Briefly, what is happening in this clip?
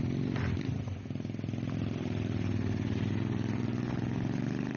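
City street traffic: motorcycle and car engines running and passing.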